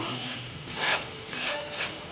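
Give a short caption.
A spatula stirring and tossing roasted vermicelli with vegetables in a frying pan.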